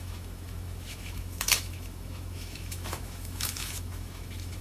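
Crisp lettuce leaves rustling and crinkling in a few short rustles as they are handled and laid down, the loudest about one and a half seconds in, over a steady low hum.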